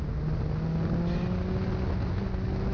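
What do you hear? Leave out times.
Mazdaspeed3's turbocharged 2.3-litre four-cylinder engine working hard on an autocross run, its note rising and falling as the car accelerates and slows through the cones. Heavy wind rush buffets the microphone, mounted outside on the car's door.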